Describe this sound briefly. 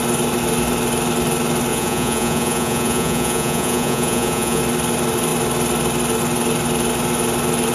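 Film projector running: a steady motor whir with a constant hum and hiss.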